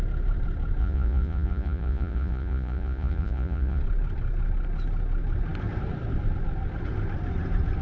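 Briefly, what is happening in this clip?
Bus engine running under a steady low rumble, its pitch rising several times as it accelerates, with a thin steady whine for a while mid-way.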